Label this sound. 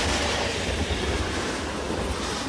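train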